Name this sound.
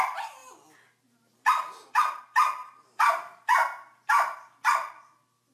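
dog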